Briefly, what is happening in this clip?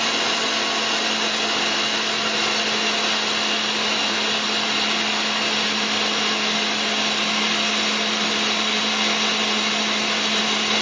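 CNC router spindle running at about 12,000 rpm with a steady whine while its 8 mm two-flute cutter profile-cuts a pine board, chips hissing off the cut.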